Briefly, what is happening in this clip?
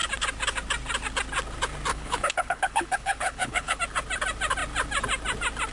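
Many birds chirping and chattering in quick, repeated short calls, with a faint low steady hum underneath.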